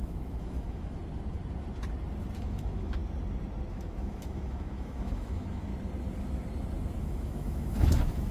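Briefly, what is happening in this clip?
Heavy truck driving, heard from inside the cab: a steady low diesel engine and road rumble.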